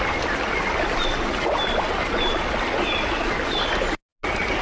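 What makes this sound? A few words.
stream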